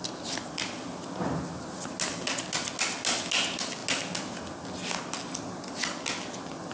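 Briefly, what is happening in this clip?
A tarot deck being shuffled by hand and cards laid out on a hard countertop: runs of quick, crisp card clicks in bursts, with short pauses between them.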